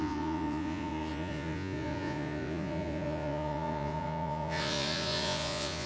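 Steady hum of running machinery with a few held tones and a low rumble. About four and a half seconds in, a loud hiss joins it.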